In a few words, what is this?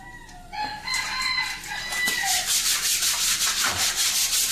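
floor scrubbing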